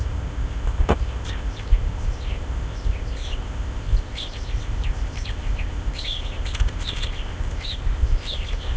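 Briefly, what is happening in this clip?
Small songbirds chirping and calling faintly.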